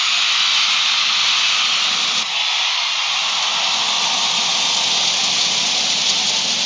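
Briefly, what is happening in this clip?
Steady, loud crowd noise filling an indoor badminton arena, an even hiss-like din of many voices with no distinct words.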